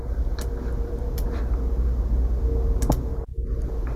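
A handful of faint clicks, scattered and sparse, over a low steady hum of room tone picked up through a video-call microphone.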